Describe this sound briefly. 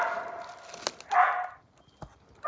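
West Siberian Laika hunting dogs barking at a black bear they have treed.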